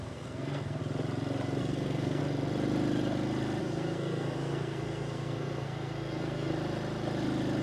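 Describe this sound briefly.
Small motorcycle engine running at a steady pitch.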